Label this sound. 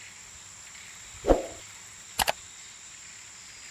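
bird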